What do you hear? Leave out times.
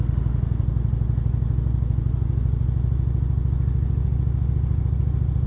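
Cruiser motorcycle engine running steadily at low town speed, heard from the rider's seat as an even, low rumble.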